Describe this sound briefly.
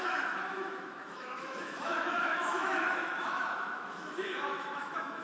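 Speech: a man talking, with no other sound standing out.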